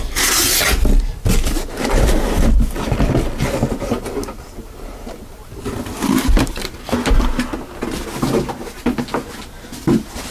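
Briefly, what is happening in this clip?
A cardboard shipping case being opened by hand: irregular scraping, rubbing and rustling of the cardboard flaps and taped seams, with a few thumps as the shrink-wrapped boxes inside are pulled out and handled.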